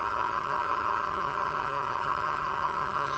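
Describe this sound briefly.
Home stainless-steel screw oil press running under load as it crushes almonds: a steady motor hum and whine with a hissing, grinding noise, unchanging throughout.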